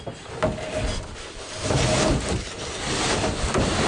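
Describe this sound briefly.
A large, failed Coleman basement RV air-conditioner unit being dragged and slid across metal onto a pickup's tailgate.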